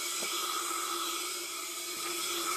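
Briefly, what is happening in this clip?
Compressed air from a BCA Float avalanche airbag backpack's cylinder rushing into the airbag: a steady loud hiss with a faint whistle, the airbag being test-deployed.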